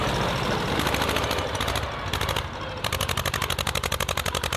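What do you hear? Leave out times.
Tractor engines running hard with a rapid, pulsing exhaust beat, as in a tractor hill climb under load.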